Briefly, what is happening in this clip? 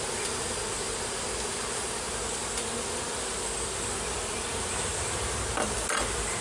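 A colony of honeybees buzzing steadily around an open hive.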